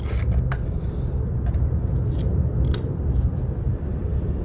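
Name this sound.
plumber's tape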